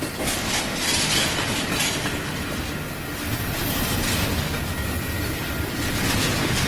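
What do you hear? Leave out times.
Double-stack intermodal freight train rolling past: a steady rumble of the well cars, with rapid clicking of steel wheels on the rails.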